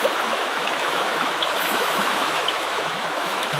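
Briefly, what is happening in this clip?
Steady rush of a flowing river.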